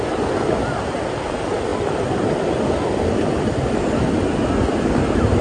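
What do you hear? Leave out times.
Steady beach ambience.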